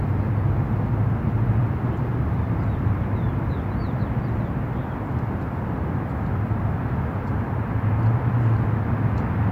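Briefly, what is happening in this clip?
Steady low rumble of outdoor background noise.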